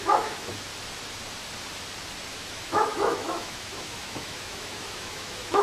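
A dog barking faintly, in a few short barks: one about half a second in, a few around three seconds in, and a couple near the end.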